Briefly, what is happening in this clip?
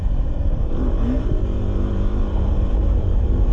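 Dirt bike engine running under way, its pitch rising and falling again and again as the throttle opens and closes and it shifts gears. A constant low rumble of wind on the microphone runs beneath it.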